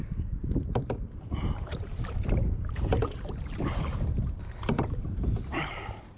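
Water slapping and swishing against a small plastic fishing kayak's hull in surges about once a second, with wind rumbling on the microphone. A few sharp clicks come through, the loudest near the end.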